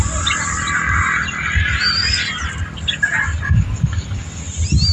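Birds chirping a few times, short high calls that curve in pitch, over soft irregular low thumps. Near the end comes a short, clear-pitched call.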